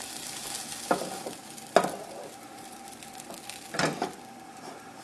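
Egg omelet with chicken, onion and pepper frying in a non-stick pan, a faint steady sizzle. There is a thin steady hum behind it and a few short knocks about 1, 2 and 4 seconds in.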